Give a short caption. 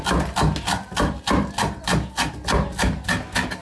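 Kitchen knife chopping fresh parsley on a cutting board.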